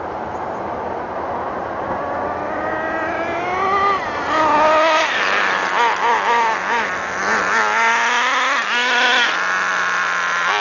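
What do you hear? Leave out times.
HPI MT2 nitro RC monster truck's small two-stroke glow engine revving at high pitch.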